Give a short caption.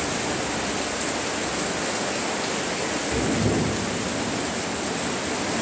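Steady rain falling.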